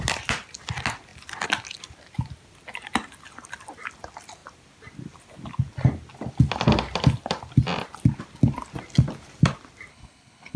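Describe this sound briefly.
Young Hamiltonstövare hound biting and chewing a raw chicken leg quarter, with irregular wet crunches as its teeth work the meat and bone.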